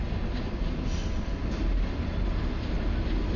würzburg, main station, announcements - würzburg, hauptbahnhof, gleisansagen
gleisansagen am würzburger hauptbahnhof
project: social ambiences/ listen to the people - in & outdoor nearfield recordings
hier - bahnhof ambiencen
24 April